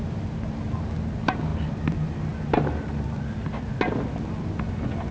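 Tennis ball struck back and forth with rackets in a rally: sharp single knocks about every second and a quarter, over a low steady hum.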